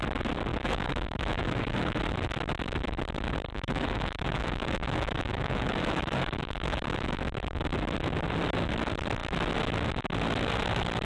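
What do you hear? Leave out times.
3W gasoline engine of a radio-controlled aerobatic model plane running in flight, under heavy wind rush on the onboard camera's microphone.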